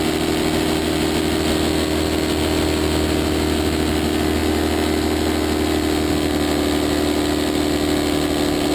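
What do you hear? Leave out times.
Paramotor engine and propeller running steadily in flight.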